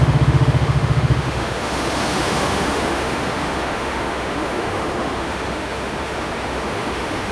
椰油村, Koto island - On the coast
On the coast, sound of the waves
Zoom H2n MS +XY